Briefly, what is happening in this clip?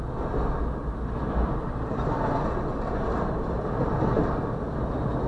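Berkshire and Eastern freight train of double-stacked intermodal container cars rolling past: a steady rumble of steel wheels on the rails.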